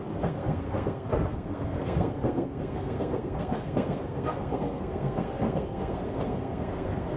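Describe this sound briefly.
Tobu 8000 series motor car (MoHa 8850) accelerating.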